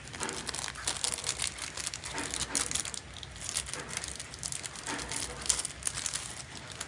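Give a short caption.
Small, thin clear plastic bag crinkling in quick crackles as fingers work it open to get at a tiny accessory.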